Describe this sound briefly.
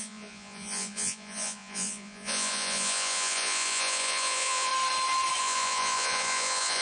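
Hand saw cutting spruce in quick, even strokes, with two louder stretches of sawing.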